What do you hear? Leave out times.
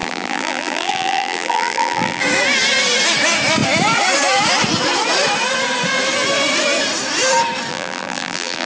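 Several 1/8-scale nitro RC buggies racing, their small two-stroke glow engines overlapping in high-pitched notes that rise and fall as they accelerate and brake through the turns.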